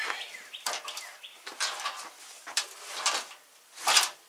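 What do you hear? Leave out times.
Aluminium stepladder being handled and set up, giving a series of irregular metal knocks and clanks.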